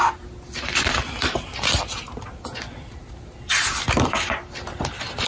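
Pages of a hardcover picture book being turned by hand: a few short, faint paper rustles and soft taps, the longest rustle about four seconds in.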